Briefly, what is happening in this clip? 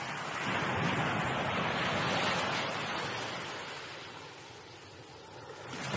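Sea waves breaking and washing over rocks.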